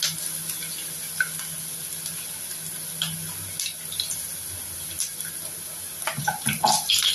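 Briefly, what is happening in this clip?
Garlic frying in hot oil in a pan on a gas burner: a steady sizzle with scattered pops and crackles.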